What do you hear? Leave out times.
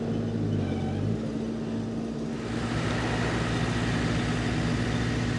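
Steyr 4130 Profi tractor's diesel engine running under load as it drives over a corn silage pile to compact it, the engine note rising and falling several times.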